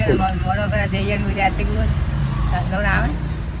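Speech: a voice talking in short, fairly faint phrases over a steady low background rumble.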